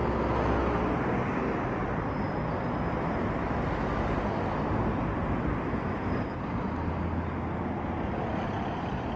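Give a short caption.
Road traffic: cars driving past on a city street.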